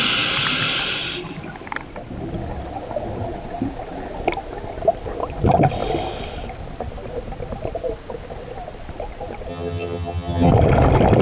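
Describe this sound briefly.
Sidemount scuba diver breathing through an open-circuit regulator underwater.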